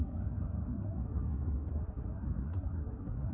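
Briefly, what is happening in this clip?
Parsenn funicular car travelling uphill: a steady, loud low rumble of the car running on its track, with faint clicks here and there.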